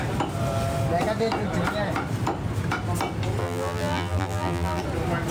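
Irregular knocks and clatter of a cleaver chopping roast meat on a wooden chopping block, over a steady low rumble of street traffic, with a few brief voice fragments.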